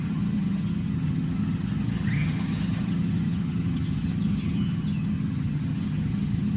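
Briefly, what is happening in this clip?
Steady low engine-like hum.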